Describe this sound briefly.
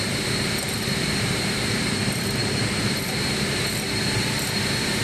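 Steady drone of running heavy machinery: a constant low hum under an even noise, with a thin steady high whine.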